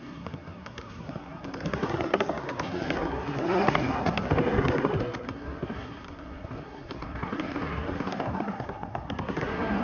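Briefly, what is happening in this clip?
Skateboard wheels rolling over the humps and berms of a pump track.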